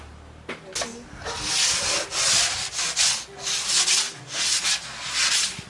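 Aluminium pizza peel scraping across a marble slab in a series of rough strokes as it is pushed under a raw pizza, with a couple of sharp clicks before the scraping starts.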